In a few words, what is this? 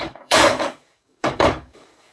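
tin snips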